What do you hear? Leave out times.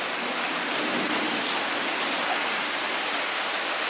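Steady rain falling into a shallow puddle on a paved floor: an even hiss with scattered splashes of single drops.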